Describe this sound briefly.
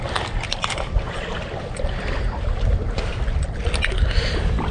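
Low, steady rumble of wind and small waves against a fishing boat.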